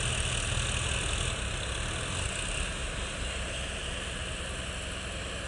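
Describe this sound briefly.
Heavy diesel engines of farm tractors and a combine harvester running steadily under load as the tractors try to pull the combine out of deep mud, a continuous low engine drone with a steady higher hiss of machinery.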